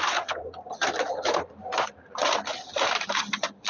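Handling noise: a quick, irregular string of clicks and taps, a dozen or so, as objects are handled close by.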